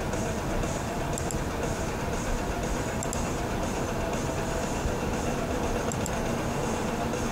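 Computer mouse button clicking in three quick double clicks, a couple of seconds apart, over a faint steady room hiss.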